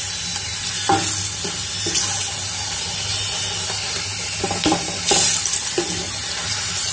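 Panipuri shells deep-frying in oil on a medium-to-low flame, a faint steady sizzle. A wooden spatula turning them taps lightly against the pot a few times, about half a second in and again around four and a half to five and a half seconds in.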